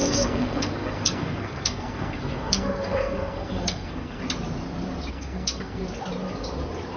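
Small birds chirping: a quick cluster of high chirps at the start, then single sharp chips every second or so.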